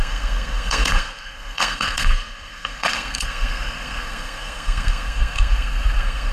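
Shotguns firing at high-flying partridges: about ten shots in quick succession, some near and some farther off, the loudest about a second in and just before the end.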